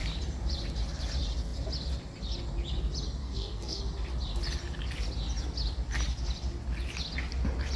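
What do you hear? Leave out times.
Small birds chirping over and over in short high notes.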